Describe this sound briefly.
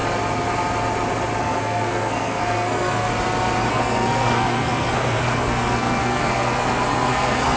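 Honda CB650F's inline-four engine running under way at highway speed, with wind and road rush on the microphone.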